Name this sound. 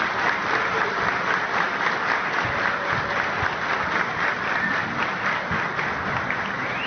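crowd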